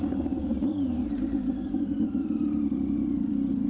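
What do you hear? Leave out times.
Several motorcycles with loud aftermarket exhausts revving up and down, their engine notes overlapping and rising and falling again and again.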